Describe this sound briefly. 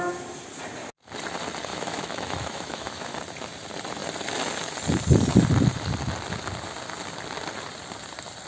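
Steady hiss of rain falling outdoors.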